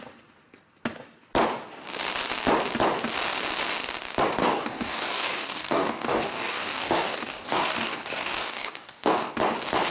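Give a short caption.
Black Cat Centurion 105-shot single-ignition firework cake firing.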